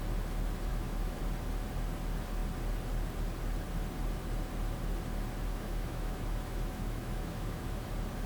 Soundscapes > Indoors
Subject : Indoor ambience of a Barn at night in Gergueil. You can hear the neighbour AC unit. Date YMD : 2025 04 22 near 01:00 Location : Indoor Gergueil France. Hardware : Tascam FR-AV2, Rode NT5 Xy Weather : Processing : Trimmed and Normalized in Audacity.